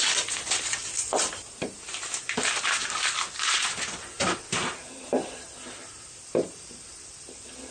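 Masking tape being peeled off a wooden bowl and crumpled, with irregular crinkling and tearing, and a few sharp knocks as the bowl is handled and set down on the lathe bed.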